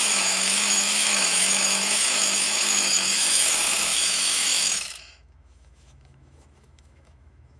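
Handheld power tool running steadily with a motor hum under a loud rasping hiss, its pitch wavering slightly as it works; it stops abruptly about five seconds in, leaving only a faint hum and a few soft ticks.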